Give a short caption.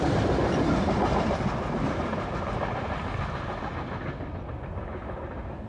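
Freight train of empty tank cars rolling past: steel wheels rumbling and clicking over the rail joints.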